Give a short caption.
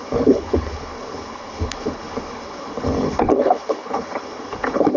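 Water lapping and slapping against a fishing kayak's hull, with irregular knocks from gear and the angler moving aboard.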